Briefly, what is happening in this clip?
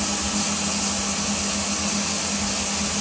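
A motor-driven machine running steadily: a low hum under an even hiss.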